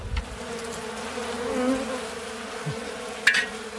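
Steady hum of honeybees buzzing around and over exposed brood comb. There is a short sharp click about three and a half seconds in.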